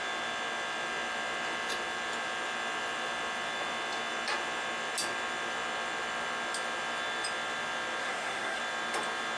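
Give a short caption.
An electric motor running steadily with a constant whine, with a few sharp clicks now and then.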